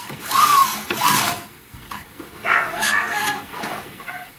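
Metal scraping with short squeals, twice, as the laser cutter's steel stepper-motor bracket is slid forward against the frame.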